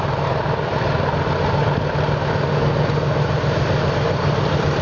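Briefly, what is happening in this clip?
Class 40 diesel locomotive (English Electric 16-cylinder engine) approaching under power, its engine growing steadily louder as it nears.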